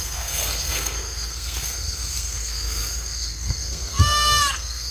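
A goat bleats once, a short high-pitched call about four seconds in.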